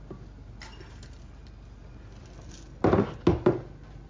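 Glass clinking: three sharp knocks of a glass jar, close together, about three seconds in, after a quiet stretch.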